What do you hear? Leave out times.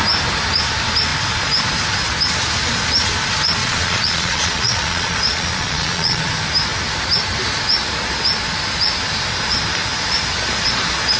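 Outdoor ambience.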